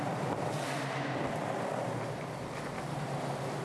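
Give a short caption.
Longboard wheels rolling over smooth concrete.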